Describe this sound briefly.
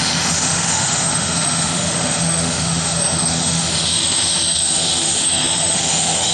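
Large helicopter's turbine engine and rotor running steadily as it taxis on the airfield.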